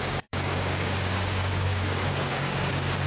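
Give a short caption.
Heavy downpour: a steady, loud hiss of rain pouring onto a road and pavement that are running with water.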